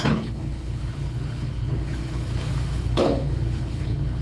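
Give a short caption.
Steady low rumbling noise.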